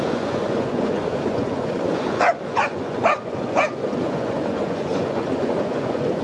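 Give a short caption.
Creek water running steadily.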